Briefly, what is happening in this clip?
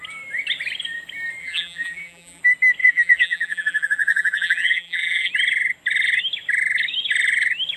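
Several wild birds chirping and singing, with quick varied chirps and fast trills.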